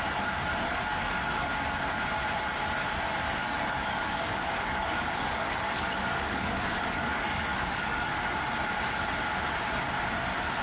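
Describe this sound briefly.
Passenger train running at steady speed, heard from inside its rear cab: an even rolling rumble of wheels on the rails with a steady hum of several tones through it.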